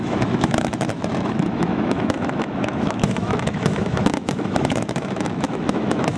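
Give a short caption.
Fireworks display: a dense, unbroken barrage of bangs and crackling from shells bursting in quick succession.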